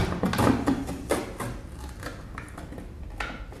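Foil peel-off seal being pulled off a Pringles can: a run of crinkling, tearing crackles over the first two seconds, then a few scattered rustles and clicks.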